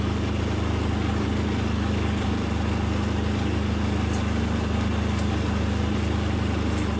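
Predator 3500 inverter generator's 212cc air-cooled four-stroke OHV engine running steadily on its first run, a quiet, even hum.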